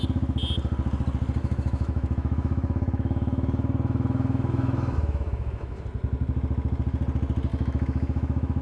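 Royal Enfield Bullet's single-cylinder engine thumping steadily as the bike pulls away and rides along. It eases off briefly just past the middle, then picks up again. Two short high beeps sound about half a second in.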